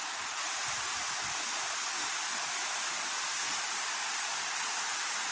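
Steady rushing of river water at a waterfall, an even hiss that stays level throughout.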